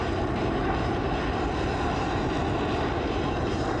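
Jet noise from a Boeing E-767 AWACS's two turbofan engines: a steady, even rush as the aircraft banks away overhead.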